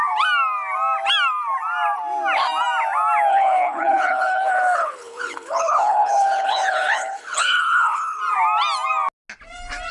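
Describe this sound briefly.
A group of wolf pups howling together, several wavering howls overlapping at different pitches.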